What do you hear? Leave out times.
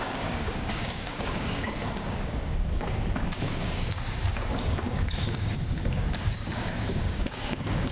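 Floor hockey in play on a hardwood gym floor: sticks and ball knocking and clattering among players running in sneakers, with a steady run of short knocks and squeaks echoing in the large hall.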